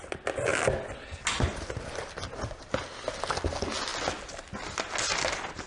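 Cardboard shipping box being opened and unpacked by hand: irregular rustling and crackling of tape, flaps, bubble wrap and packing paper, with many small clicks and knocks.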